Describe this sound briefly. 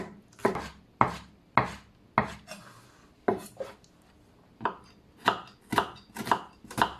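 Chef's knife chopping vegetables, onion among them, on a wooden cutting board.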